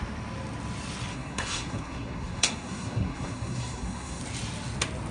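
Metal spatula scraping and clacking on a flat griddle where murtabak (stuffed pancakes) are frying, over a low sizzle. A few sharp clacks stand out, the loudest right at the start and about two and a half seconds in.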